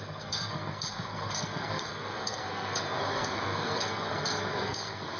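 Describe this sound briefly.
Tractor engine running, heard from inside the cab, its note shifting up and down several times as the engine speed changes.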